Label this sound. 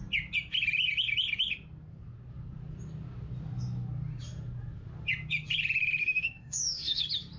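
thrush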